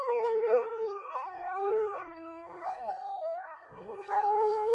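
Husky howling in long, wavering howls. One howl falls away about three seconds in, and another starts about a second later.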